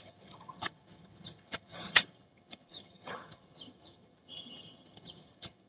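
Small birds chirping in short, high, falling notes that repeat every second or so, faint against a quiet background. A few sharp clicks sound in between, the loudest about one and a half seconds in.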